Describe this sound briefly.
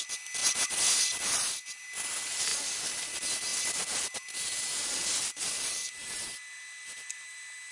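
Turning tool scraping and cutting into a spinning pink ivory bowl on a wood lathe: a hissing scrape of shavings coming off, broken by several brief pauses as the tool lifts.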